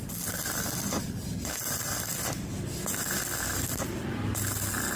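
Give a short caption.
Stick-welding arc on thin square steel tube, crackling and sizzling as the coated electrode burns.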